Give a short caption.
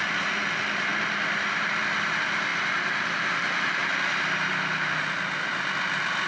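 Lyd1 narrow-gauge diesel locomotive's engine running steadily as it hauls its coaches past, a constant drone with a held tone.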